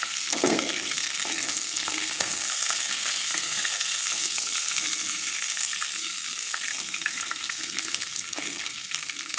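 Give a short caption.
Broiler chicken pieces frying in hot soybean oil in a karai. The steady sizzle slowly fades as the pieces are lifted out, with occasional scrapes and taps of the metal spatula against the pan.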